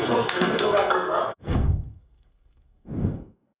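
Several men's voices talking and calling out together in a dressing room, with a few sharp knocks, cut off abruptly about one and a half seconds in. Two whooshing sweeps follow about a second and a half apart, the first the louder.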